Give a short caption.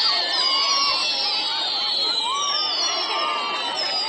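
Fireworks going off, giving a continuous run of overlapping high whistles that each fall in pitch, over a crowd shouting and cheering.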